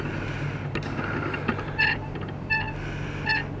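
Diesel engine of Class 43 HST power car 43251 running steadily as its train moves past, a low even hum. Three short high-pitched squeals come about two, two and three-quarter and three and a half seconds in.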